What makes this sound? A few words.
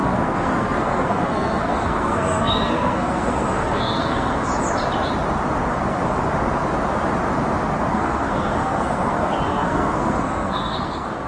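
diesel train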